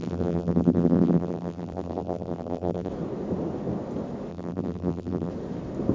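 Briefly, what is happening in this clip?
Thunder over rain.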